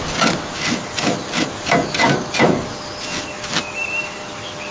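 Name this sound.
scrubbing brush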